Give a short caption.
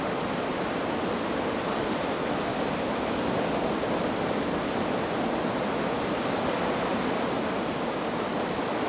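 Ocean surf breaking on a beach.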